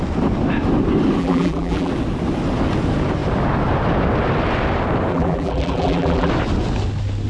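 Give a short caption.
Wind buffeting the microphone at speed, mixed with a Burton Custom X snowboard's edge scraping and hissing over the snow while riding downhill.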